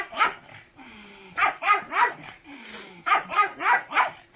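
A pug barks in quick runs of short barks: two near the start, three in the middle and four near the end.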